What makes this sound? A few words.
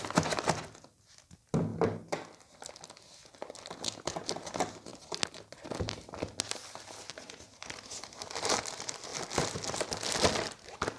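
plastic bag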